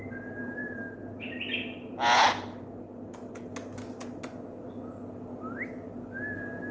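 Blue-fronted Amazon parrot whistling: a rising whistle that levels into a steady one, heard twice, and a short loud squawk about two seconds in. A quick run of sharp high clicks comes around the middle.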